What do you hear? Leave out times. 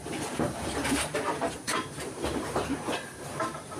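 Irregular clicks, knocks and rustling of small objects being handled, as someone rummages for a piece of wire.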